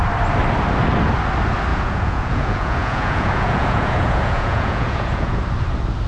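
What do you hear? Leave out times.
Steady rushing wind noise buffeting the microphone.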